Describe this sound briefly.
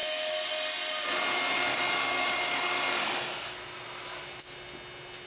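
Hydraulic power unit of a 50-ton four-post down-acting press running loud with a steady whine as the ram cycles.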